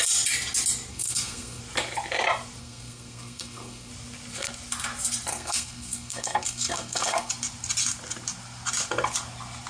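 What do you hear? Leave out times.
An Amazon parrot's beak and claws clicking and scratching on metal cage bars and a hard floor, in short irregular clicks and scrapes.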